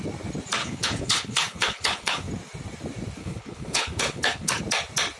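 Wooden mallet striking the handle of a wood chisel to cut out a thin wooden shape. Quick, even taps about four a second start about half a second in, pause for about a second and a half, then start again.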